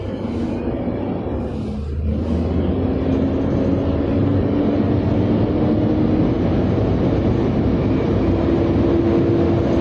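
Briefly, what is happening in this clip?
City bus running, heard from inside: a steady engine and drivetrain rumble with a whine that rises as the bus picks up speed, holds.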